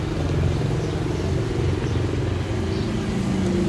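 Steady low motor rumble. A steadier, higher hum joins about two and a half seconds in.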